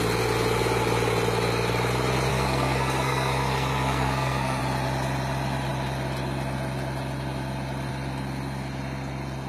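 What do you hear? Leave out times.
Sonalika mini tractor's diesel engine running steadily while it pulls a tillage implement through a ploughed field.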